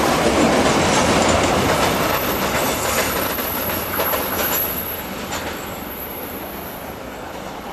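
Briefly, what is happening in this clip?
Empty coal hopper wagons of a long freight train rolling past, wheels rumbling and clattering on the rails with a thin high-pitched wheel squeal.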